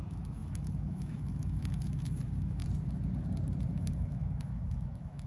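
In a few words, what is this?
campfire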